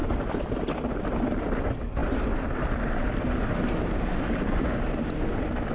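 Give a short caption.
Mountain bike rolling fast downhill on a gravelly dirt track: wind buffeting the microphone and knobby tyres rattling over stones, with a low steady hum throughout.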